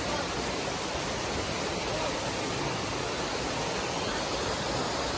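Kapila Theertham waterfall: water falling down a rock face into the pool below, a steady rushing noise.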